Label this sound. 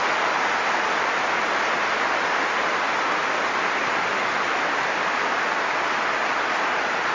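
audience applause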